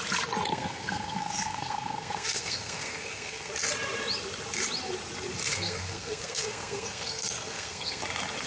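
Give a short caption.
Green chillies being cut by hand against a small iron blade.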